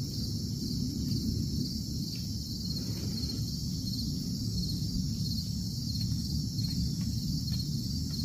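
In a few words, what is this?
insects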